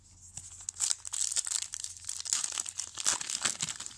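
Foil trading-card pack wrapper crinkling and tearing as it is pulled open by hand, a dense run of sharp crackles starting about a second in.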